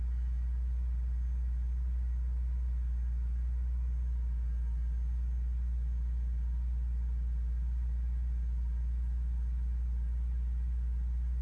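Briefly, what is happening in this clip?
1996 Chevrolet Corvette's 5.7-litre LT4 V8 idling steadily at its cold-start fast idle, about 1,100 rpm, heard from inside the cabin. A deep, even rumble with no change in speed.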